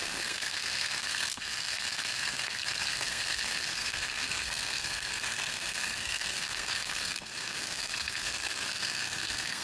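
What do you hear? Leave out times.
Elk meat sizzling as it fries in a steel pot over a small wood-burning camp stove.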